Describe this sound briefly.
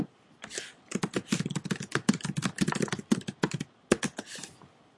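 Typing on a computer keyboard.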